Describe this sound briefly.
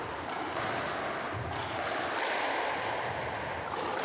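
Squash ball being hit again and again.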